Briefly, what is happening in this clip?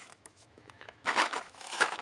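Thomas Minis 7-pack toy packaging being torn open by hand: irregular crinkling and tearing.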